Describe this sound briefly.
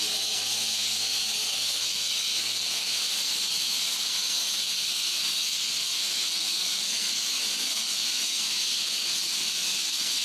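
A large flock of birds gathered in a tree for their evening roost, calling all at once in a dense, continuous, high-pitched chorus.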